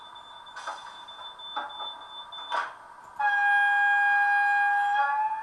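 Horn of an H0 model train, played through its sound decoder: one long steady note lasting about two seconds, rising slightly in pitch as it ends. Before it come three sharp clicks about a second apart.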